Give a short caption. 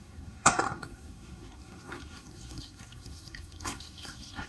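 Water poured from a glass measuring cup into flour in a stainless steel bowl.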